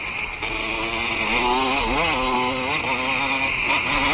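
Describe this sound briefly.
Dirt bike engine running as it is ridden, its pitch rising and falling with the throttle. Low rumble and buffeting on the helmet-mounted microphone.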